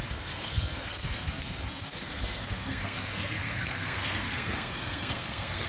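Insects chirring in one steady, unbroken high-pitched tone, over a low rumble and a few faint ticks.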